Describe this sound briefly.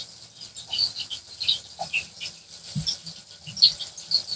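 Sliced onions frying in ghee in an aluminium pot, sizzling with irregular small crackles and pops throughout; the onions are still pale, early in browning.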